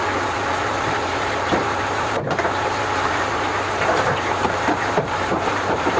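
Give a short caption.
An electric motor running steadily, with a low hum and a faint whine, broken by scattered short clicks and knocks.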